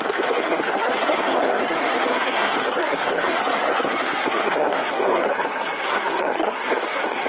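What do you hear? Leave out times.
Steady rushing noise of wind and water around the car ferry Kuniga under way, with wind buffeting the microphone. The noise swells and eases slightly.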